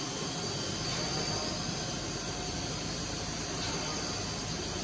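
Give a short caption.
S8CNC SK12V9 automatic-tool-change CNC router spindle cutting a wood panel, with its dust extraction running, making a steady, even machine noise.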